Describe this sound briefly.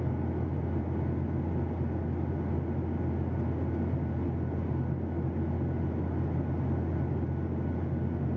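Jet airliner cabin noise at cruise, heard inside the cabin beside the wing-mounted turbofan engine: a loud, steady, deep drone of engine and rushing air that does not change.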